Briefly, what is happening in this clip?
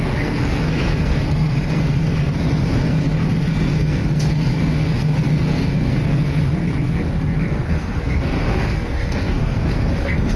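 Running noise heard inside the carriage of an electric passenger train under way: a steady rumble of wheels on the rails.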